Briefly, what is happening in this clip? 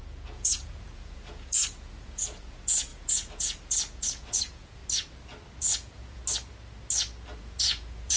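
A person chirping through pursed lips to imitate a pet bird.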